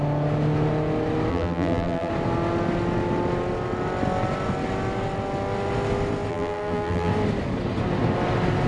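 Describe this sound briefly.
Mazda MX-5 NC's 2.5-litre four-cylinder engine heard from inside the cabin under hard acceleration, its pitch climbing through the revs.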